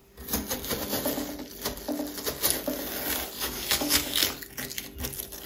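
Metal spoon scooping flesh out of a watermelon: faint, irregular wet scraping and tearing of the fruit.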